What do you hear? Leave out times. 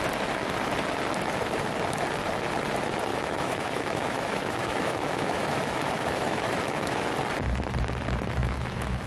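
Heavy rain pattering on a wet wooden deck.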